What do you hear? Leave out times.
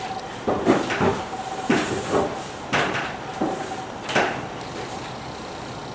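Incidental room noise during a silent piano piece, no notes played.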